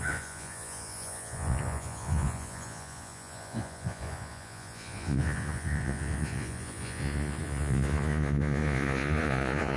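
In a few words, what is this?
crow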